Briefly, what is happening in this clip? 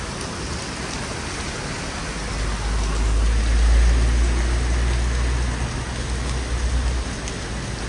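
Torrential rain pouring steadily onto pavement, plants and trees, a dense, even hiss.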